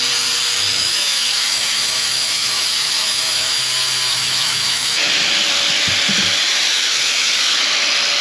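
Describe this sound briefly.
Angle grinder running against a rusty steel bar, a loud steady whine that dips briefly in pitch as the disc is loaded.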